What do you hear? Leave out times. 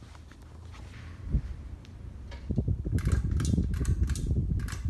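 Hunter Vista ceiling fan with an AirMax motor running, a faint steady hum.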